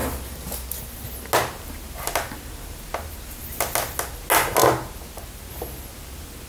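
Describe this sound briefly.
Hands handling a cut RCA cable.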